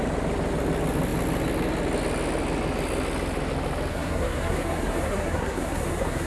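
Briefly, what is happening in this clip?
Vintage tractor's big 351 cubic inch three-cylinder diesel engine running steadily as the tractor drives slowly across grass.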